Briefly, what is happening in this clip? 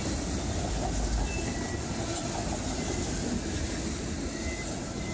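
Railroad cars rolling past on the rails: a loud, steady rumble of steel wheels on track, with a few brief faint squeals.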